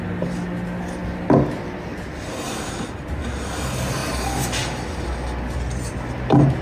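Pencil rubbing on timber as lines are drawn along a combination square, with two short knocks, about one and a half seconds in and near the end.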